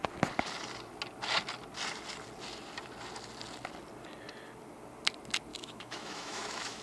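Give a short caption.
Irregular rustling and scraping at a wire-mesh cage, with scattered sharp clicks and a few short louder scrabbles.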